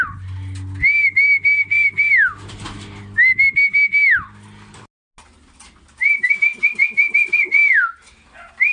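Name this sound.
whistle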